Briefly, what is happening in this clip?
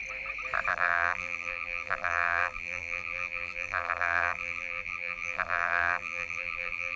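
A night chorus of many frogs calling together: a steady high trill and a lower drone under quick pulsing calls.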